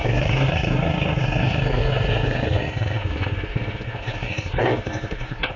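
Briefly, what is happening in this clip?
Honda GX160 single-cylinder engine of a home-built snow plow running steadily while it pushes snow.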